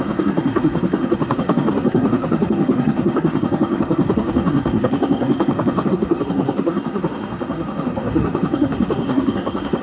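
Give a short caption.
Bell UH-1 Huey helicopter in flight, heard from inside the cabin: the main rotor's fast, even thudding beat over the engine's steady noise, with a faint high whine coming and going.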